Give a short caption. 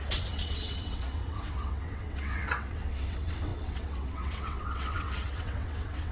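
Kitchen knife cutting through a crispy deep-fried egg on a wooden cutting board: scattered crunches and knocks of the blade on the board.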